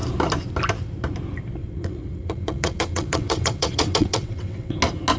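Plastic spoon stirring a drink in a plastic cup, ticking against the cup's side in a quick, even run of light clicks that grows denser about halfway through.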